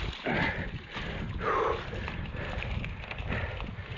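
Irregular footsteps squelching on a waterlogged, muddy trail as bikes are pushed along, with a few louder steps about a half and one and a half seconds in.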